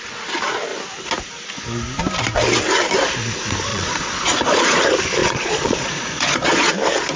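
Metal spoon stirring and lifting chicken and potatoes in an aluminium cooking pot: sharp clinks of spoon on pot about once a second, with a longer spell of scraping and stirring about four and a half seconds in.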